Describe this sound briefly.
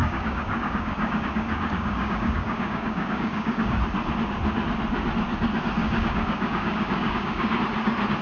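LSWR S15 steam locomotive working a train in the distance, its chimney exhaust and running noise a steady sound that slowly grows louder as it approaches.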